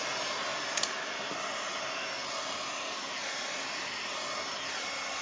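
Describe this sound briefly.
Stanley hot air gun blowing steadily, heating shrink film so it tightens around a pack of juice bottles.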